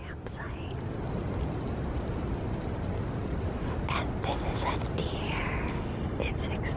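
Hushed whispering in a few short phrases, the clearest a little past the middle and near the end, over a steady hiss of background noise.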